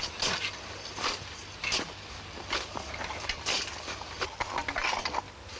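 Irregular wooden creaks and knocks, roughly one every second, from the large wooden rabbit being hauled along on its wheels. The loudest cluster of knocks comes about five seconds in.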